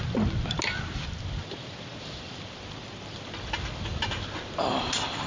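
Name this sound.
metal hooks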